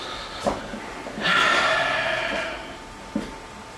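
A man's breathy exhale, loud and sudden at about one and a half seconds in and fading away over about a second, with a few faint clicks before and after.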